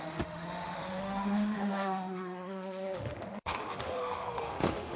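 World Rally Car engine running hard on a stage and dropping in pitch as it goes past, with two sharp bangs. The sound breaks off for an instant about three and a half seconds in and picks up with the engine again falling in pitch.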